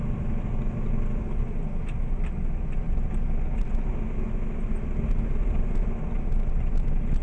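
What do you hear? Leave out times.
Steady cab noise of a tractor-trailer cruising down the highway: the diesel engine and tyre and road rumble, low and even throughout.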